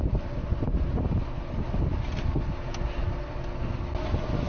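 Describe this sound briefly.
Toyota pickup truck driving slowly along a rocky dirt trail: the engine runs steadily while the tyres crunch and crackle over dirt and stones.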